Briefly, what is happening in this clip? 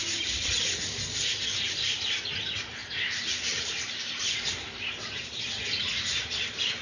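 A flock of budgerigars chirping and chattering without a break.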